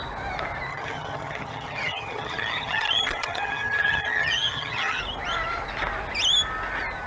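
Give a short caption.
Many birds calling at once, a steady mixed chorus of short calls.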